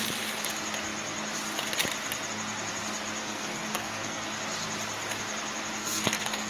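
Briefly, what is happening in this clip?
Ridge gourd seeds rattling and rustling as a hand stirs and scoops them on a woven plastic sack, in several short bursts, over a steady hiss and low hum.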